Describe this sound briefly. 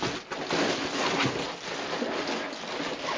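Crinkling and rustling of foil-faced thermowrap insulation being handled and pressed into place, an uneven crackle with a few sharper crackles.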